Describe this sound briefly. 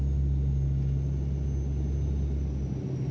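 Cabin drone of an ATR 72-200's Pratt & Whitney PW124B turboprops and propellers in flight.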